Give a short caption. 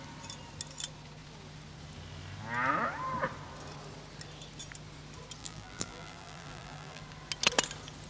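Several drawn-out farm-animal calls.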